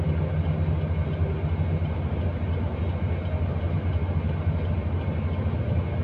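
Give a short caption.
Truck's diesel engine idling steadily, a constant low hum heard from inside the cab.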